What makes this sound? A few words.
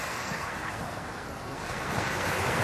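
noise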